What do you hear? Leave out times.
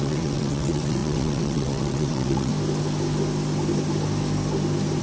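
Steady electrical hum of an aquarium pump with a faint watery hiss.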